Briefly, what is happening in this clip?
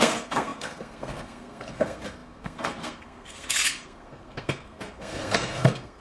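A cardboard box being cut and opened by hand. A box cutter slices through the packing tape and the cardboard flaps are pulled open, with scattered sharp knocks, scrapes and rustles of handling.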